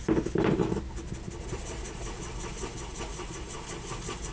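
Sandpaper rubbing over the cured epoxy putty on a diecast model's metal roof: faint, quick scratching strokes as the filled area is sanded flush. About half a second in there is a brief double thump, the loudest sound here.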